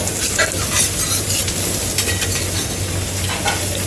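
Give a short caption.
Potato wedges sizzling on a steel teppanyaki griddle.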